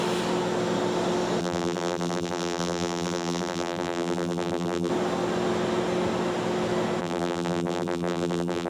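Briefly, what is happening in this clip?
Screw press running steadily, a constant mechanical hum with a steady drone from its drive as it squeezes liquid out of wet sawdust and pushes a pressed plug out of the discharge cone.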